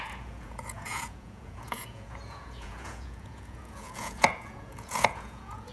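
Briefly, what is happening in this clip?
Knife chopping a red onion on a bamboo cutting board.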